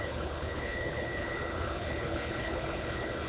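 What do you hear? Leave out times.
Steady hum and high whine of a motor yacht's onboard machinery.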